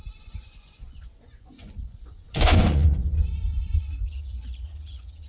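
Bleating livestock, several calls near the start and again in the second half. Nearly two and a half seconds in, a sudden loud rushing noise sets in and fades into a low rumble that lasts about three seconds.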